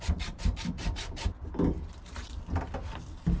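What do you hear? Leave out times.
Copper refrigerant line being scrubbed by hand with an abrasive pad, cleaning it for brazing.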